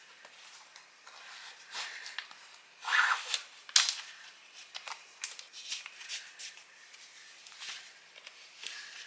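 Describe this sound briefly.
Rustling and scuffing of a lace-up high-top sneaker being pulled on.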